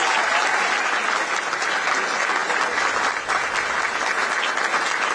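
A large audience clapping steadily: dense, even applause that fills the hall.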